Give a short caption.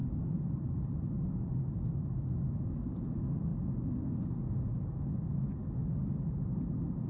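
Cabin noise of a Boeing 737 in flight: the steady low drone of the engines and airflow, with a fainter hiss above it.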